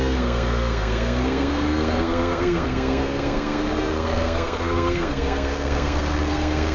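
Bajaj Dominar 250's single-cylinder engine accelerating hard from a standing start, heard from the saddle. The revs climb through the gears, with an upshift about two and a half seconds in and another about four and a half seconds in, each dropping the pitch before it rises again.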